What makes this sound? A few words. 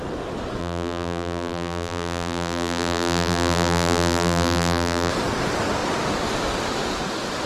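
ocean waves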